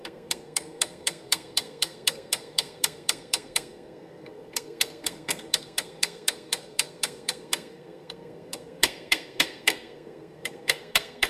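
Ball-peen hammer tapping a heated wheel bearing onto a classic VW Beetle swing-axle shaft, metal on metal. Even light taps come about three a second for most of the time, then after a short pause a few harder blows follow near the end, over a steady hum.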